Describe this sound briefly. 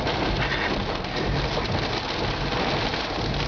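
Heavy rain and storm wind pelting the car, heard from inside the cabin as a loud, dense rush.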